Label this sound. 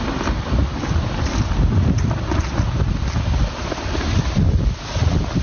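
wind noise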